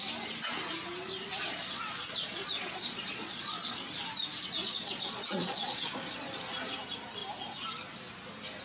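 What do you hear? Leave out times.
Many birds chirping continuously, high and busy.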